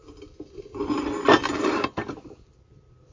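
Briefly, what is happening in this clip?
Metal clinking and scraping in two bursts.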